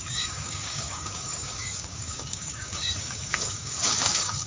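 A steady, high-pitched chorus of night insects from the field, with a brief rustle of grass and plants being pushed through about four seconds in.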